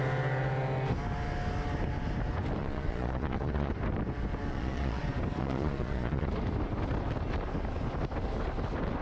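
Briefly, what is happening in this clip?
Small two-stroke moped scooter engine running at speed, with heavy wind rushing over the microphone.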